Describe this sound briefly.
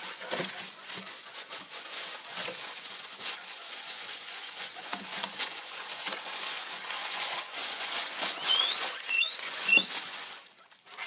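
Hungry guinea pigs wheeking for food.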